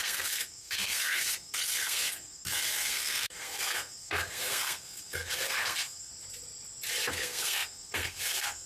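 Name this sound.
scraping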